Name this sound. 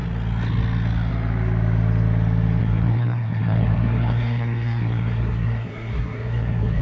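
excavator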